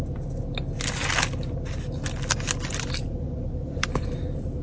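Steady low rumble inside a car cabin, with a scatter of small clicks and crackles, thickest in the middle.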